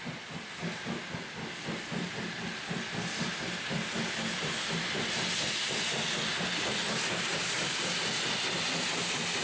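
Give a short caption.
Steam locomotive working a passenger train past.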